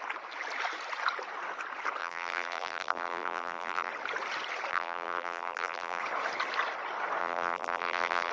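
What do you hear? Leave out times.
Water lapping, trickling and dripping around a moving kayak's hull.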